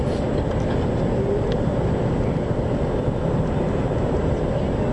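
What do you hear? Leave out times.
Steady rumble of a moving vehicle heard from inside its cabin, with a few light clicks or knocks.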